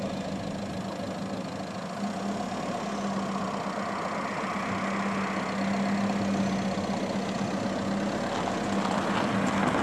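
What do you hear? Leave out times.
Mallet 030+030 steam tank locomotive n° 403 hauling its train, heard from a distance as a steady rumble, with a low hum that comes and goes.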